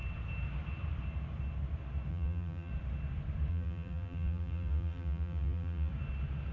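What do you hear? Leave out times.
EMD GP38-2-led diesel locomotives rumbling at low speed as they approach, growing slowly louder.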